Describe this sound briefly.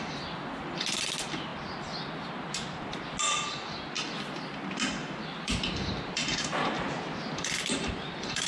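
Hand socket ratchet clicking in short irregular runs.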